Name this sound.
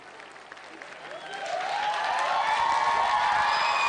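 audience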